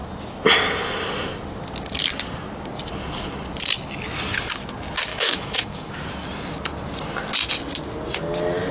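Hands handling grafting tools and materials: about a dozen scattered sharp clicks, snaps and short rustles at uneven intervals, the sharpest about three-quarters of the way through.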